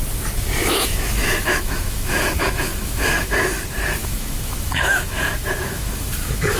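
A man crying hard: a string of short, uneven sobs and catching breaths, over a steady low hum.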